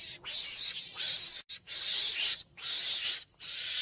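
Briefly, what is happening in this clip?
Mongoose calling.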